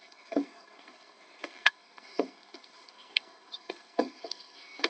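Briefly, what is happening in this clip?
Footsteps on a wooden boardwalk.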